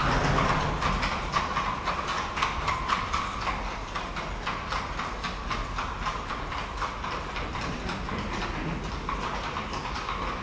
Gasse, Salzburg, Österreich - Pferdekutsche
Das Quietschen kommt von der Bremse der Kutsche.